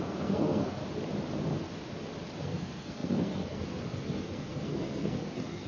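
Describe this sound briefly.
Rolling thunder from a nearby storm cell.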